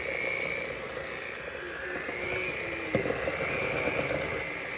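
Electric hand mixer running in a stainless steel bowl of stiffening cookie dough. Its motor whine wavers up and down in pitch, with a single knock about three seconds in.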